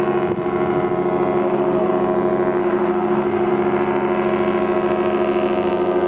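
Ship's horn of the cruise ship MS Harmony of the Seas sounding one long, steady blast.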